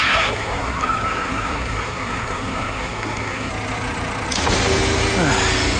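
Car pulling away, loud for the first moment and fading within a second, then street background with one distant siren wail that rises and slowly falls. A sharp click comes near the end.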